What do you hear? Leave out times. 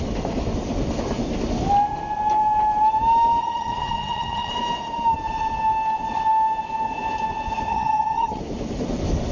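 BR Standard 9F 2-10-0 steam locomotive running along the line, with steady running noise and irregular clicks of the wheels over the rail joints.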